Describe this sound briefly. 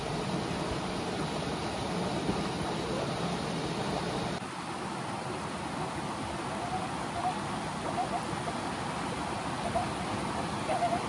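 Mountain stream rushing steadily over rocks and small cascades.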